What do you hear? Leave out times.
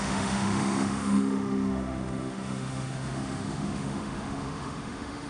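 Heavy diesel truck engine running under way, its pitch rising and falling as it pulls, with other traffic passing close by several times.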